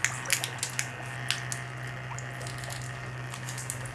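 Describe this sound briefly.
Water dripping and trickling from leaking hose joints on a homemade copper-coil water-cooling suit, a handful of irregular drips, over a steady low hum from the circulation pump. The leak comes from joints not fully wrapped in Teflon tape.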